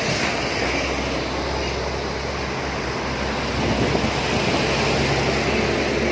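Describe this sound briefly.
Road traffic: a steady rumble of passing vehicles.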